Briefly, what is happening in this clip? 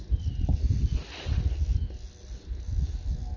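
Wind rumbling on the microphone.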